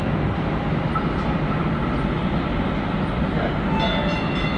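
DART light rail trains running through the station: a steady low rumble, with a brief high tone about four seconds in.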